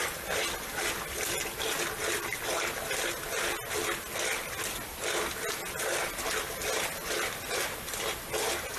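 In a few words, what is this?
butter churn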